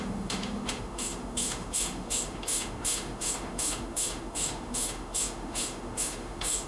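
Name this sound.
ratchet wrench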